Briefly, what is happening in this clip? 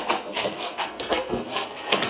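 Repeated knocks, clatter and rustling as a puppy with a bag over its head bumps blindly into metal chair and table legs and scrabbles on a wooden floor.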